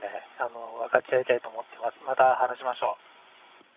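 Speech over a narrow-band radio link, stopping about three seconds in and leaving a faint line hiss.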